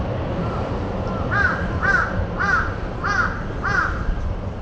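A crow cawing five times in quick succession, about two caws a second, over a low steady background rumble.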